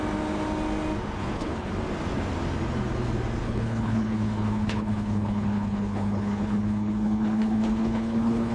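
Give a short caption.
BMW E30 320i race car's 2.0-litre straight-six engine heard from inside the stripped cabin, pulling hard with its pitch climbing under acceleration.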